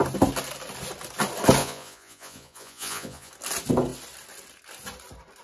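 Clear plastic bag crinkling and rustling as it is pulled off a monitor stand, with knocks from the packaging being handled.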